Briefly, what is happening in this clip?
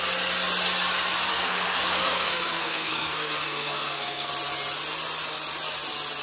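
Angle grinder with a flap disc grinding the steel edge of a car door skin to peel the old skin away.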